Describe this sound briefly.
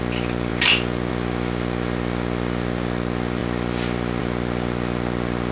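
A steady electrical hum on a home-video sound track, holding one level throughout.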